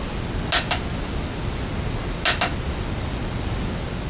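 The small plastic function button on a battery-operated mood lamp's display base pressed twice, about a second and a half apart. Each press is a quick pair of clicks, press and release, over faint room tone.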